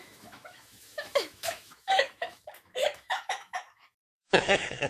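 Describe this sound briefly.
Young people laughing in short bursts while roughhousing on a bed.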